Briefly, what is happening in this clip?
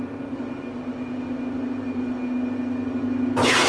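Ride in a 1972–73 KONE two-speed traction freight elevator going up: a steady motor hum.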